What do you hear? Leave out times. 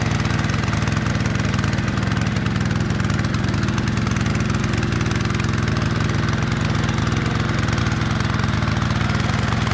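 Yanmar single-cylinder diesel engine of a hand tractor running steadily under load while it tills a flooded, muddy rice field.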